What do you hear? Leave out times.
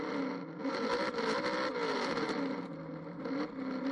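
Onboard sound of a Traxxas Slash 2WD RC truck being driven: its brushed 540-size electric motor and gearbox whining, the pitch rising and falling over and over with the throttle, with an occasional sharp knock.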